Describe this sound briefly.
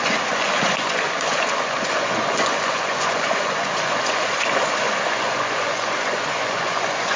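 Shallow rocky river rushing over stones in a steady wash.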